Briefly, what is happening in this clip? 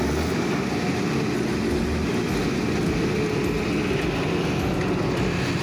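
Heavy diesel machinery engine running steadily and loudly, with a low engine sound and mechanical clatter.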